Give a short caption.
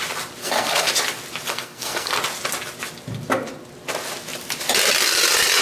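Bubble wrap crinkling and rustling as it is pressed and wrapped around a glass bowl.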